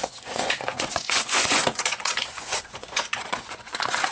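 Clear plastic blister packaging being torn and pulled open from its card backing by hand: a dense run of crackling and crinkling, loudest a little over a second in.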